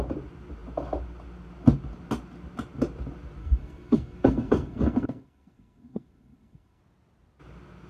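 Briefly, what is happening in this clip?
Handling noise from a phone: a string of irregular knocks and bumps as it is moved and set down on a bed.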